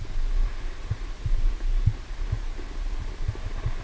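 Wind rumbling and buffeting on the microphone of a camera carried by a skier going down a groomed run, with irregular low thumps as the skis ride over the snow.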